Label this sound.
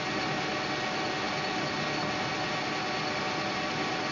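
lathe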